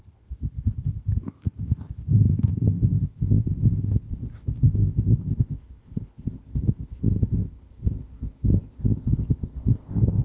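Wind buffeting the microphone in uneven gusts, a low rumble that swells and drops every second or so, with a soft hiss, likely wavelets on the lake, coming up near the end.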